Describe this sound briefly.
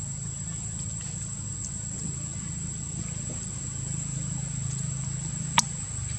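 Outdoor ambience: a steady high-pitched insect drone over a low rumble.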